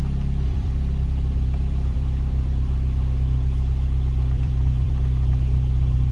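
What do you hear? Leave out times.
Turbocharged Chevrolet Cobalt SS four-cylinder engine idling steadily, heard from inside the cabin.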